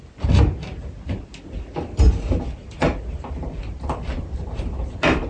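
A screw being driven by hand with a screwdriver through a metal ceiling-light bracket into the ceiling: small clicks and scrapes, broken by four sharper knocks of the bracket and tool, the loudest about two seconds in.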